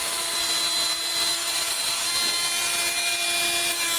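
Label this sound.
angle grinder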